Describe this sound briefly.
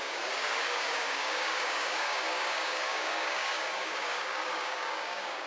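Supercharged engine of a two-wheel-drive pulling truck running at low revs.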